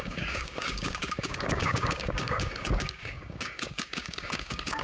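Paintball markers firing in a rapid, irregular string of sharp pops, several a second, over a rushing hiss of gear and movement.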